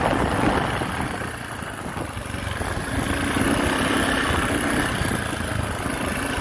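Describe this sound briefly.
Motorcycle engine running during a ride, with wind on the microphone.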